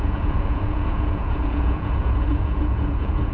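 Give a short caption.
Motorcycle running on the road.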